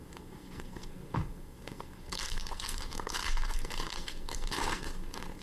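A trading-card pack wrapper being torn open and crinkled: faint crackling rips in quick bursts, heard for about three seconds from around two seconds in.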